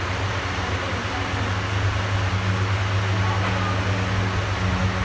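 Steady low electric hum under an even background hiss: room tone with no distinct events.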